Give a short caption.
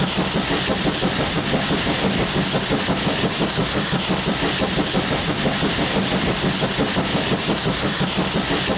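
Steam locomotive sound from a double-headed HO-scale model train of Italian FS steam locomotives, class 640 leading, running steadily, with a continuous steam hiss and the clatter of wheels over the track.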